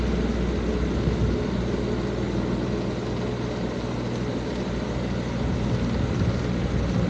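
Steady low rumble with a hiss over it, even throughout, with no distinct events.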